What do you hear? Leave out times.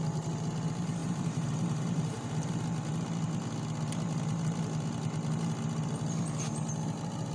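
Tohatsu 9.8 outboard motor running steadily, pushing the small boat along.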